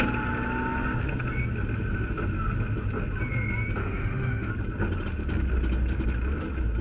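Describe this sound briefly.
Mitsubishi Lancer Evo X rally car's turbocharged four-cylinder engine, heard from inside the cabin, revving up and down through the gears at speed. Sharp ticks and cracks are scattered through.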